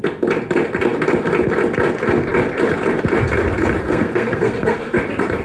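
Applause from a small group of people clapping, starting abruptly and continuing as an even patter of many hand claps.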